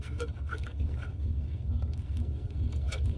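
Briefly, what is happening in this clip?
Steel fork coil spring being slid down over a cartridge damper rod and hose, its coils scraping and clicking as they go.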